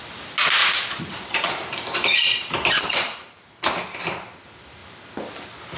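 The wire front door of a plastic pet carrier is shut and latched: several sharp clicks and knocks, with a brief metallic squeak about two seconds in. A single small knock follows near the end.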